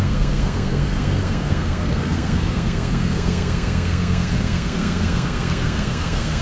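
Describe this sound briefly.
Steady low engine rumble under an even hiss.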